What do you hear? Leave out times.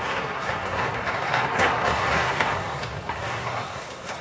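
Old BT electric pallet stacker being driven over a concrete floor: its drive and wheels run with a rattling of the mast and frame and irregular clunks.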